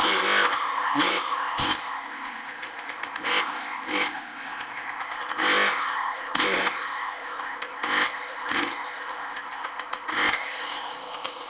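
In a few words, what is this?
motorcycle engine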